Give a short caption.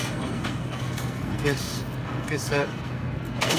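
Restaurant dining-room ambience: a steady low hum under indistinct background talk, with a few sharp clinks of dishes and utensils.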